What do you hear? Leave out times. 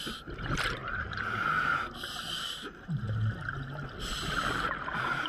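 Scuba regulator breathing underwater.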